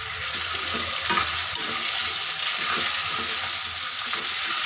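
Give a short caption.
Masala-coated chicken pieces sizzling in hot oil in a nonstick kadai, stirred with a spatula that scrapes and clicks against the pan.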